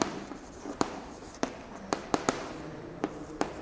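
Chalk writing on a chalkboard: a string of irregular sharp taps as the chalk strikes the board, with light scratching between them.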